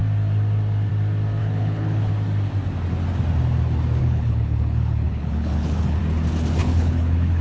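Vehicle engine running steadily under way, heard from inside the cab as a low hum. The engine note changes about two seconds in, and there is a short burst of higher noise about six seconds in.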